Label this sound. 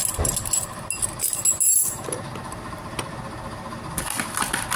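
keys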